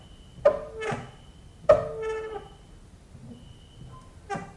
Mladinska, Maribor, Slovenia - late night creaky lullaby for cricket/11/part 2
cricket outside, exercising creaking with wooden doors inside